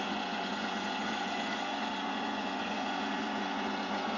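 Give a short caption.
Chevrolet 400 drag car in a burnout.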